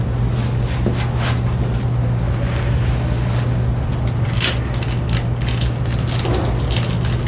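Handling noise of small clutch parts and a plastic bag over a steady low hum: scattered light clicks, one sharp click about four and a half seconds in, then crinkling near the end.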